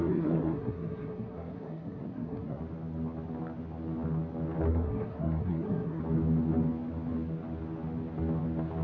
Digulleville, France - Wind inside a mast
Wind recorded inside a tube (windsurf mast), Zoom H6
10 December 2015, 11:20